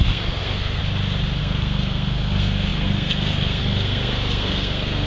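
Shallow river rapids rushing steadily, with a low steady hum underneath and a few light knocks about a second in.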